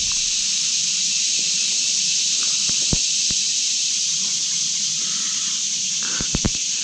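Steady chorus of crickets and other insects, an even high hiss that does not change. A few light clicks come about three seconds in and a quick cluster of them near the end.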